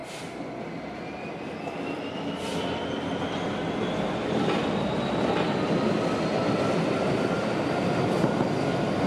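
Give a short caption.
London Underground Bakerloo line 1972 Stock train running in over the junction's pointwork, growing louder as it nears.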